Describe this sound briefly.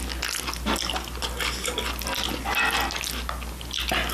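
A person chewing mouthfuls of spicy stir-fried octopus and rice close to the microphone, with wet mouth smacks and short clicks throughout.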